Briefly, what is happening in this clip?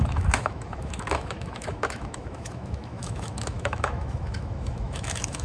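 Scattered crinkling and crackling of a snack's plastic wrapper and cardboard box being handled, mixed with small clicks of metal chopsticks against a foam takeout container.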